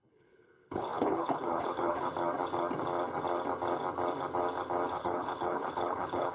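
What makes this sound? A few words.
toy washing machine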